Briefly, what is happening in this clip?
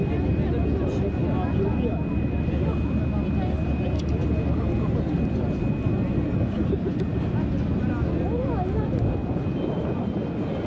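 Many people talking at once, with no single voice standing out, over a steady low rumble. A constant thin high whine runs underneath.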